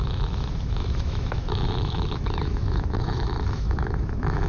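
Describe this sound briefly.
Close-up purring of orange tabby cats being stroked by hand, a steady purr that runs on throughout: the cats are content under the petting.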